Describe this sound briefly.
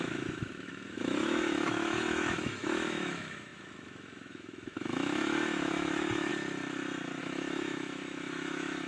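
Kawasaki dirt bike engine running close up, revving up and dropping with the throttle over rough singletrack, with frequent knocks and clatter as the bike hits bumps.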